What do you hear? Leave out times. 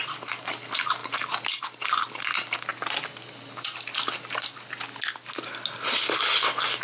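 Close-up eating sounds of spicy garlic-glazed fried chicken: repeated crunching bites into the crisp crust with wet chewing in between, irregular throughout. A faint steady low hum lies underneath.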